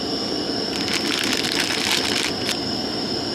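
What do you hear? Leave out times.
A pot of fish-cake skewers in broth boiling on a camp stove.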